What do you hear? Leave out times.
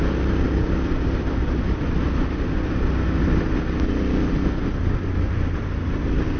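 Royal Enfield Interceptor 650's parallel-twin engine running steadily at cruising speed, with wind and road noise over it.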